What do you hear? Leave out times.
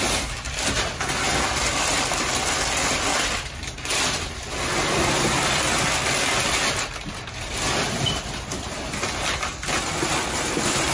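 Brown kraft packing paper and tissue paper crinkling and rustling as they are pulled and crumpled out of a cardboard box, in long stretches broken by a few short pauses.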